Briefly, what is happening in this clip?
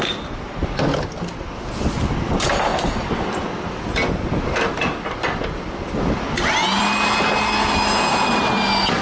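Metal fixture parts being knocked and pried apart, a run of sharp clanks and knocks.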